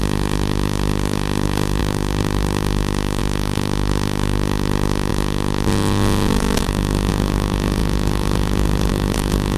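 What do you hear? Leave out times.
A steady, unchanging hum made of many evenly spaced pitches, with a few sharp clicks scattered through it.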